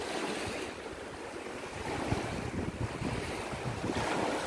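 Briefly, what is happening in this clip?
Small sea waves washing up and draining back over a sandy shore in repeated swells.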